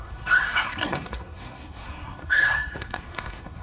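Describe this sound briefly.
Birds calling with short honking calls, many of them in an irregular series, several much louder than the others.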